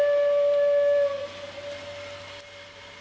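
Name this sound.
steam whistle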